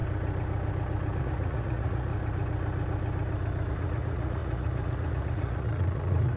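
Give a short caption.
Engine running steadily just after a cold start.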